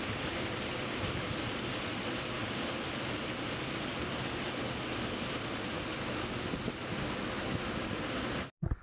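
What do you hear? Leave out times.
Waterfall pouring into a rock pool: a loud, steady rush of falling and splashing water.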